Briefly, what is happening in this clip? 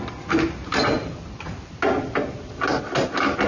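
Steel wheel-clamp parking boot being fitted to a trailer tire.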